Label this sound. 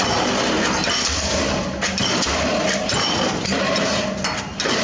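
pile driver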